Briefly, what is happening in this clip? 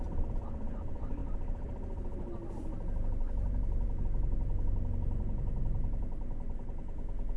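Cabin noise of a city bus under way.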